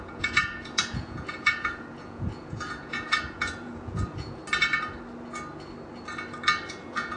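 A spoke wrench clinking against the steel spokes and nipples of a laced motorcycle wheel as the spokes are tightened to true the rim. It makes a dozen or so short, ringing metallic clinks at irregular intervals.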